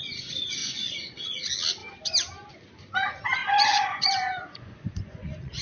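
A rooster crowing once, a drawn-out call of about a second and a half starting about three seconds in, with small birds chirping in quick high bursts around it.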